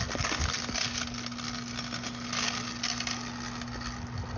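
Gritty rolling noise of the Apollo Phantom Pro kick scooter's big wheels on rough asphalt, with a few scattered clicks.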